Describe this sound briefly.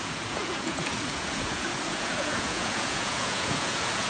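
Steady rush of a rocky forest creek's water flowing over stones and logs.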